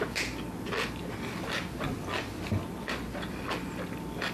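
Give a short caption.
Close-up mouth sounds of someone chewing a bite of a fresh spring roll, a rice-paper roll of raw vegetables, dipped in sweet chili sauce.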